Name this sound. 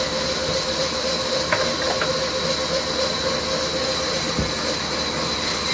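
sawmill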